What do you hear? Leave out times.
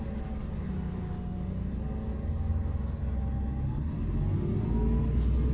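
Solaris Urbino 12 III CNG city bus's Iveco Cursor 8 natural-gas straight-six, heard from inside the cabin while the bus is under way.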